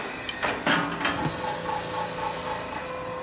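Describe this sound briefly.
Wooden pickaxe handle shaping machine running with a steady hum and whine, under a string of sharp wooden knocks and clacks.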